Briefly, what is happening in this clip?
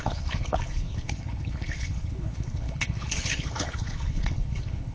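Hands sloshing and splashing in shallow muddy water while groping for fish, in scattered short splashes, over a steady low rumble.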